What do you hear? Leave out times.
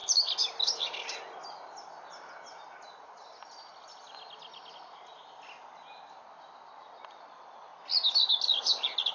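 Common whitethroat singing.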